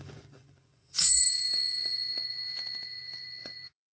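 A small bell struck once, about a second in, giving a clear, high ring that fades over a few seconds and then cuts off abruptly. It marks the start of a pause for silent sitting meditation.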